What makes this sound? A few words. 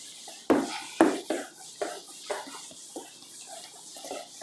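whiteboard eraser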